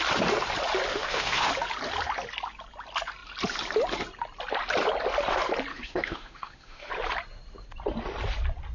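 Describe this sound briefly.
Stream water scooped with a plastic dipper and poured over a person's head and body, splashing and pattering down into a shallow stream in repeated pours with short pauses between them.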